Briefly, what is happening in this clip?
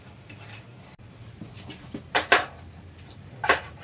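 A few sharp clicks and light knocks from handling the laser engraver's frame and wiring.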